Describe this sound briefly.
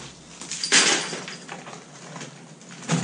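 Broken ceramic tile and concrete chunks clattering and scraping as they are gathered up off a concrete floor by hand and tossed into a plastic bucket, in an irregular run of knocks.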